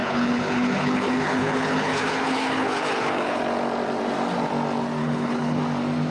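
Drag-racing cars' engines running hard down the strip: a loud, steady, multi-toned engine drone. Partway through, one note falls in pitch as a car passes.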